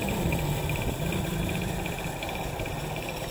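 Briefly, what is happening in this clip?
Plywood mill machinery running loudly and steadily, a dense mechanical din with a few steady tones.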